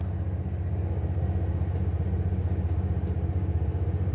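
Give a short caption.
Underfloor diesel engine of an Irish Rail 22000 Class railcar running steadily as the train pulls away, heard from inside the coach as a low, even hum.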